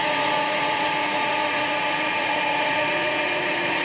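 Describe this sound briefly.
CNC router spindle running steadily at high speed with a straight bit milling thick MDF board, a constant high whine over cutting noise.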